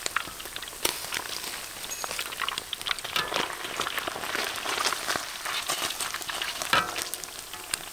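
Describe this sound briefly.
Food frying in hot oil in a pan: a steady sizzle with many small crackling pops throughout.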